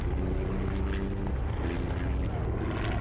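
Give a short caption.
Battle reenactment ambience dominated by propeller-driven warplane engines droning overhead. The engine notes shift up and down in pitch as the planes pass, over a heavy low rumble with scattered sharp cracks.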